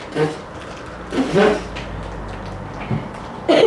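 A girl's short wordless vocal sounds, a hum and then a giggle, with pauses between. The loudest comes just before the end.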